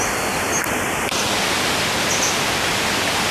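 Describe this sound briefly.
Steady outdoor hiss with faint, scattered bird chirps.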